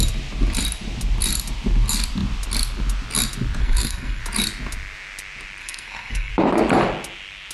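Hand socket ratchet clicking in quick short strokes, about two to three clicks a second, as a bolt on an alternator bracket is turned. The clicking stops about four and a half seconds in, followed by a single brief louder knock near the end.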